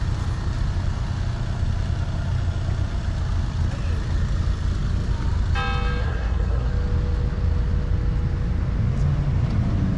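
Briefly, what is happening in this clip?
Street traffic: a car drives past, its engine rising in pitch as it accelerates.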